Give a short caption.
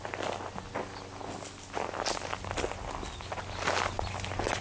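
Footsteps of a person walking over dry leaves and wood-chip mulch: uneven steps with sharp crackles, some much louder than others.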